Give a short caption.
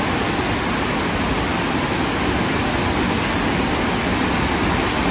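Heavy rain falling steadily in a dense downpour, an even hiss.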